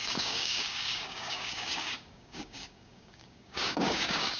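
Aerosol contact cleaner sprayed through its extension straw onto organ key contacts: a steady hiss that stops about two seconds in. Near the end there is a knock and then a second short spray.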